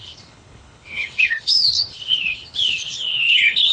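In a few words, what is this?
bird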